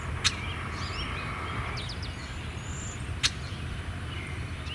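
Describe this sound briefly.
Small songbirds chirping and calling in short, varied notes, with three sharp clicks spread through, over a steady low rumble.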